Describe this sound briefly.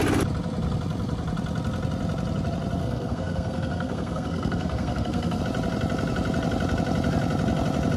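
The single-cylinder diesel engine of a two-wheel walking tractor pulling a trailer, running steadily and growing louder as it approaches.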